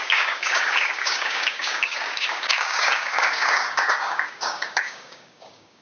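Audience applauding. The applause dies away about four and a half seconds in, with a few last separate claps.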